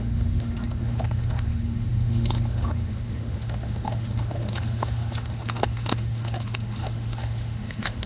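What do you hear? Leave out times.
A dog chewing a raw lamb shank, with irregular sharp clicks over a steady low hum.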